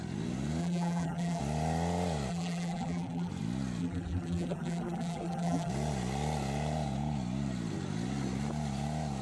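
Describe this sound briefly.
Suzuki GSX-R600 stunt bike's inline-four engine running hard through a sustained wheelie.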